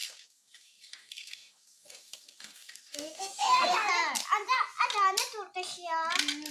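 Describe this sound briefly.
Young children chattering in high voices while small plastic toys clatter and click against each other and the floor.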